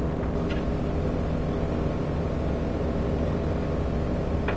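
Steady low rumble and hum of laboratory background noise, from a lit gas burner and room ventilation, with a couple of faint ticks about a second in and near the end.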